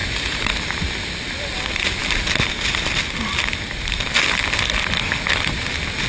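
Rushing flash-flood water and sloshing around hikers wading waist-deep along a canyon wall: a steady rush broken by a few sharp clicks and knocks.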